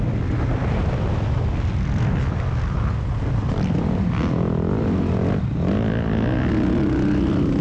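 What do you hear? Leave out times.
Dirt bike engine revving up and down repeatedly as it is ridden hard, heard from the rider's own helmet camera with heavy wind noise on the microphone.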